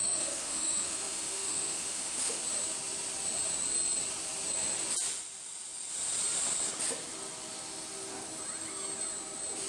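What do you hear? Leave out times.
Steady loud machinery noise of a car-body assembly line.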